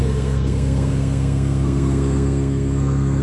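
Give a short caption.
Kenworth W900L semi truck's Caterpillar diesel engine droning steadily while cruising down the highway, heard from inside the cab, with a faint high whine rising and falling above it.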